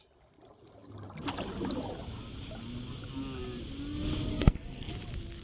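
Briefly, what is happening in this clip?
Surf breaking over an inflatable raft, heard from a camera mounted on the raft.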